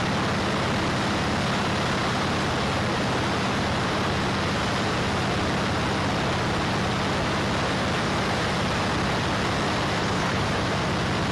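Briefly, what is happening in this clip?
Loud, steady wind noise battering an action camera's microphone while riding a bike at speed, with a steady low drone underneath.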